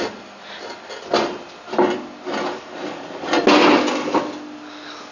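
Heavy cast-iron drill press table scraping and knocking as it is slid off the drill press onto a steel utility cart: a string of clunks, the loudest about three and a half seconds in, followed by a short metallic ring.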